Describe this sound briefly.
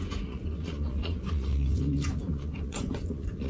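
A person chewing a mouthful of salad and rice, with scattered small clicks from the mouth and from a plastic fork working in a plastic takeout bowl.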